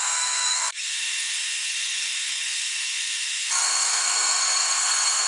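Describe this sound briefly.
High-speed handheld rotary tool whining as its grinding bit cuts into a piece of quartzite, taking off excess stone to grind flat faces.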